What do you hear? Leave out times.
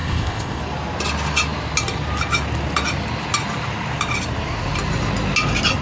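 Metal spoon clinking and scraping against a dish while someone eats, many short irregular clicks throughout.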